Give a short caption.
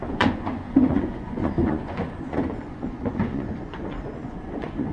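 Footsteps of several people walking over loose wooden boards, with irregular knocks and clatter.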